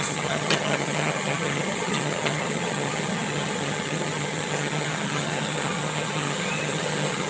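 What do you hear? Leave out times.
Street-stall ambience: a steady low hum under indistinct background voices.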